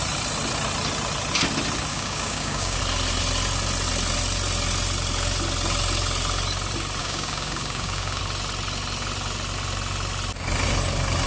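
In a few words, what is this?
tractor engine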